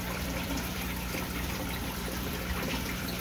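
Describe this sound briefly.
Goldfish aquarium's filter and air stones running: steady bubbling and trickling water over a low, even pump hum.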